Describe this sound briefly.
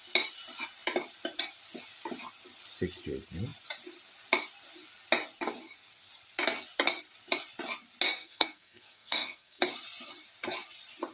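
Sliced okra with garlic frying in a metal pan, sizzling steadily.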